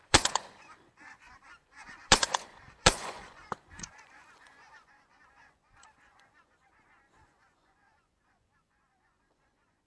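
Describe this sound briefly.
Shotgun shots at a flock of geese.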